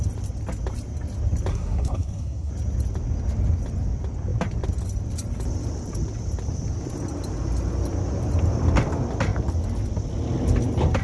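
Holden Jackaroo (Isuzu Trooper) 4x4 crawling over rocks in low range, heard from inside the cab: a low engine and drivetrain rumble with many sharp clicks, knocks and rattles as the body jolts over the rough ground. Near the end the sound drops suddenly to a much quieter, steady engine hum heard from outside the vehicle.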